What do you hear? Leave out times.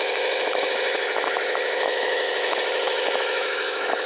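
Radio-controlled Globe Liner semi-truck running through snow.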